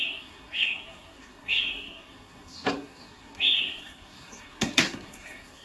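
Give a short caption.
Filtered water trickling and dripping from a deionising (DI) water filter's outlet tube into a plastic cup, with scattered clicks.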